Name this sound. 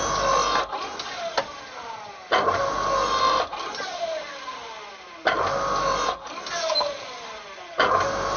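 log splitter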